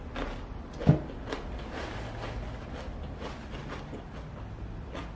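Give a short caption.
A raw red bell pepper bitten and chewed.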